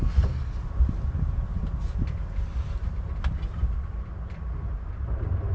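Wind buffeting the microphone as a steady low rumble, with a few light knocks and creaks as a person settles back onto a slatted wooden bed.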